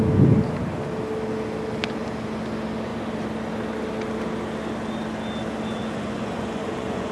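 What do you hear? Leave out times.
Steady outdoor hum of a vehicle or machinery with a held low tone.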